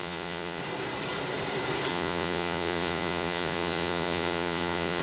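Green tomato slices deep-frying in hot oil in a 4-liter deep fryer: a steady sizzling hiss.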